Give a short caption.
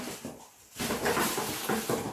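Packaging being handled: irregular rustling of paper with a few soft knocks.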